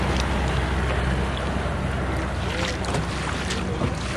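Outboard motor of a passing motorboat running steadily, easing off a little after about three seconds as it moves away, over the wash of its wake and wind on the microphone.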